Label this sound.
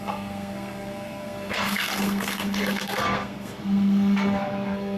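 log splitter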